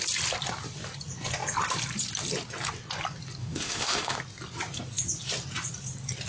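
Footsteps in rubber sandals wading through shallow muddy water, with irregular small splashes, squelches and drips as the feet lift and set down.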